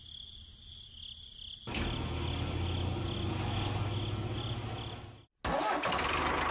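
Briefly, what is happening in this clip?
Engine-like running sound for the model tractors, breaking off and starting again several times.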